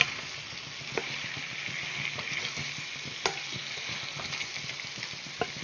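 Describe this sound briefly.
Chicken curry sizzling in a pan as it is stirred with a steel spoon, a steady hiss broken by a few sharp clicks of the spoon against the pan.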